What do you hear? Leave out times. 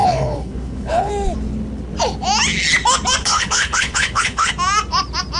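High-pitched giggling laughter in quick runs of rapid pulses, with brief pauses between runs.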